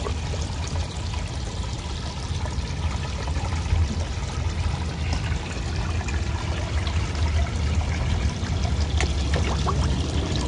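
Water spilling from a pond filter outlet into a koi pond, a steady splashing trickle, with a few sharp clicks near the end.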